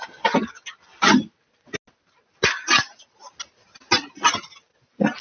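Brief scattered rustles, scrapes and taps of plastic folder sheets and a cutting mat being handled on a craft table, about half a dozen short bursts at uneven intervals.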